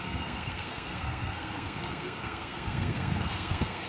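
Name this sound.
background rumble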